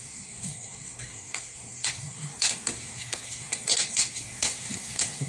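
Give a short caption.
Popcorn popping in a covered metal pan on the stove.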